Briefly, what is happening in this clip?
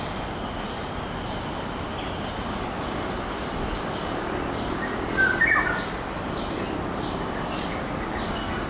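Tropical forest ambience.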